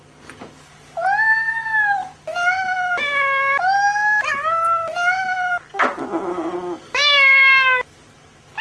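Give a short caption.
A domestic cat meowing over and over in protest at being held and cuddled. Two long drawn-out meows give way to a quick run of shorter ones.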